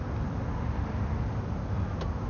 University, Windsor, ON, Canada - Windsor Riverfront
Sounds of the water can be heard quietly in the background, with sounds of the city heard in the distance. Recorded on a TASCAM zoom pointing towards Detroit. I Found it to be very relaxing to sit back and simply listen to the sounds around you for a brief minute or so, especially in such a tranquil location. (Recommended to listen with headphones and increased volume)